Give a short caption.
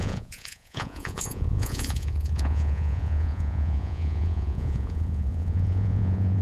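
Car door handle and door clicking open, with keys jangling.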